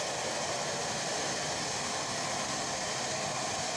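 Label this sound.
gas burner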